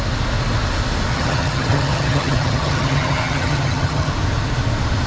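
Steady rush of air from the dash vents of a 2021 Honda Ridgeline's climate system, over the low, even hum of its V6 engine idling.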